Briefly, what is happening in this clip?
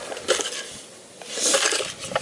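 Plastic shrink-wrap being torn and crinkled off an instant cup noodle, in irregular rustles and crackles.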